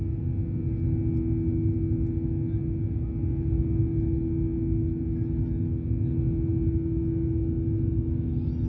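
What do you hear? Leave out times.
Cabin noise of an airliner climbing just after takeoff: the jet engines make a steady drone, several constant tones over a low rumble.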